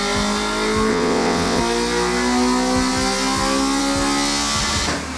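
Honda Civic's naturally aspirated four-cylinder engine on a chassis dynamometer, its revs climbing steadily under load for about five and a half seconds, then falling away near the end.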